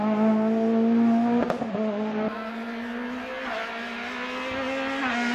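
Racing car engine at high revs, held near steady and climbing slightly, with a short break about one and a half seconds in like a gear change. Then a quieter, more distant race car engine revving, rising in pitch and loudness near the end as it comes closer.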